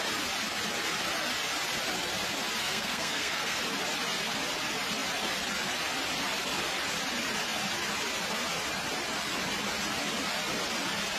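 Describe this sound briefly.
Floodwater rushing past in a fast, churning current: a steady, unbroken rush of water.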